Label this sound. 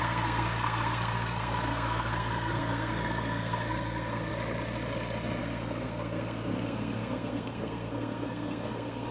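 gyrocopter engine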